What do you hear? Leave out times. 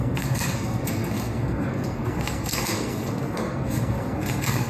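Rubik's cube being solved by hand: its plastic layers turning with quick, irregular clicks, over a steady low hum.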